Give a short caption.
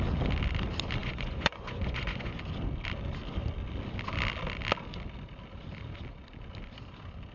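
Mountain bike riding down a snowy dirt trail: a steady rumble of wind on the microphone and tyres over the ground, with scattered rattles from bumps.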